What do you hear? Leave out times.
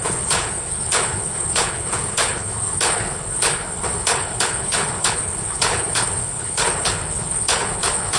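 Steady high-pitched insect chorus.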